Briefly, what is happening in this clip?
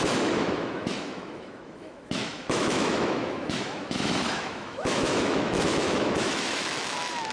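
Aerial fireworks shells bursting in quick succession.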